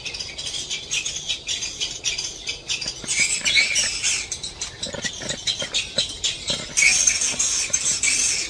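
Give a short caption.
Steady high-pitched chirping, mixed with the rustle and crackle of leaves and dry litter as the camera is carried through the garden.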